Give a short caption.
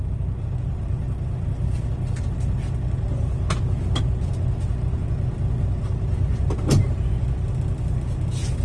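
Kenworth T680 semi truck's diesel engine running steadily, heard from inside the cab, its low hum growing slightly louder as the truck gets under way. A few light clicks come and go.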